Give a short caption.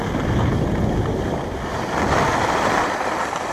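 Skis hissing and scraping over packed snow, with wind rushing across the microphone.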